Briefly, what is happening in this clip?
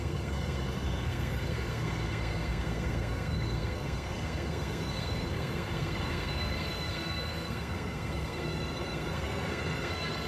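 Boeing 747-400's four jet engines at taxi power, a steady engine noise with a high whine over it.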